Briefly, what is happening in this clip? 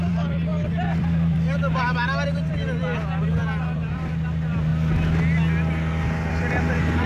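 Speedboat engine running steadily at speed, a loud constant hum under passengers' voices.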